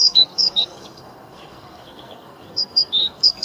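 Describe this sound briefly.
Songbirds singing.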